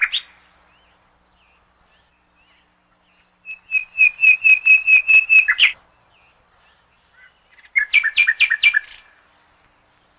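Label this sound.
bird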